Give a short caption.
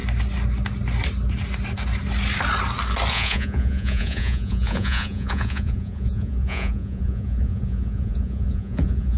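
Paper handling: a sticker book's page rustling and a strip of stickers peeled from its backing and pressed down along a paper planner page, with a few small taps and clicks.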